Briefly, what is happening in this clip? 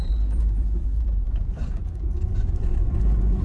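Tofaş car's four-cylinder engine with a loud Konya-style aftermarket exhaust, heard from inside the cabin while driving: the engine note climbs under acceleration and drops at each gear change, several times over.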